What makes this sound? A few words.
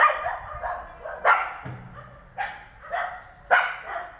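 dog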